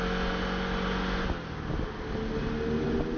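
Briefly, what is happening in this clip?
Lambretta V125 Special scooter's 125 cc engine running on the move.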